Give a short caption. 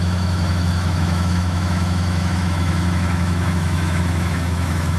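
Tractor engine driving an INO Elite flail mulcher, its rotor shredding vine prunings with a dense crackle of chopped wood.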